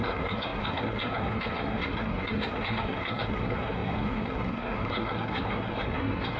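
A run of short, pitched bird calls, fowl such as geese or turkeys, repeating in two spells with a pause between, over a steady mechanical hum.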